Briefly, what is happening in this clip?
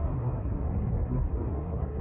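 Steady low rumble of wind buffeting the microphone, with a few faint light ticks.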